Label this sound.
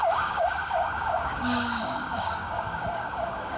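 siren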